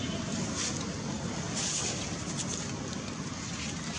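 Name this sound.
macaque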